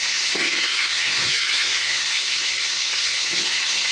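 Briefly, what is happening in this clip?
Eggplant slices sizzling loudly as they fry in hot oil in a nonstick wok, with a few light knocks of a utensil against the pan.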